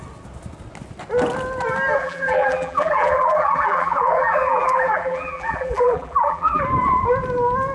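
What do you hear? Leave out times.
A pack of foxhounds baying together in full cry, many overlapping voices giving tongue as they run the quarry's line.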